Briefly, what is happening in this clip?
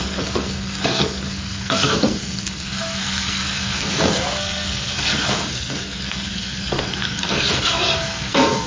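Instant fried noodles sizzling in a hot wok while a metal spatula stirs and scrapes them.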